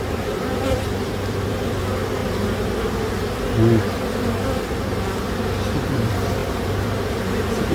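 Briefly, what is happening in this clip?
A colony of honey bees buzzing in an opened hive: a steady, low, many-voiced hum, swelling now and then as bees pass close.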